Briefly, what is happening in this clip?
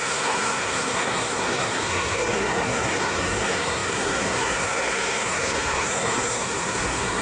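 South Western Railway Class 450 Desiro electric multiple unit running along the track.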